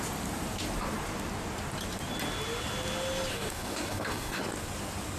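Metal tongs clicking against a wire rack while flatbreads are picked up, a few sharp clicks scattered through and a cluster about four seconds in, over a steady background hiss.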